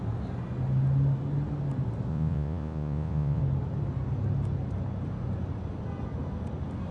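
City street traffic: a road vehicle's engine running close by with a low, wavering note, loudest about a second in and fading out near the end, over a steady hiss of passing traffic.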